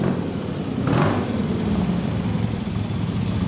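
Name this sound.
motorcycle engine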